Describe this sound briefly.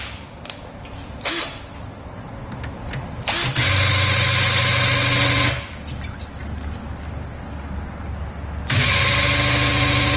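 Cordless drill turning an oil-pump priming tool to pump oil through a freshly rebuilt V8 and prime it before first start. It runs at a steady pitch in repeated stretches.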